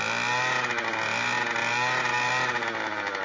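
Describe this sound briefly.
Krasnyj Oktiabr 48 cc two-stroke bicycle engine running.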